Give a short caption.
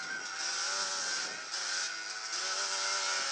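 Yamaha Banshee's two-stroke twin engine racing, revving up in long stretches and backing off between them in a repeating lap cycle, with heavy wind rush over the microphone at speed.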